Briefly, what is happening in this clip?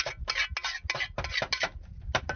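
A metal spoon and a hand clicking and scraping against a metal cooking pot in quick, uneven strokes as rice is mixed, over a steady low rumble.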